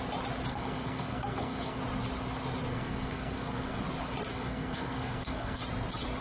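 Metal screw bands being turned finger-tight onto glass canning jars: scattered light clicks and scrapes of metal against glass, the sharpest about five seconds in, over a steady low hum.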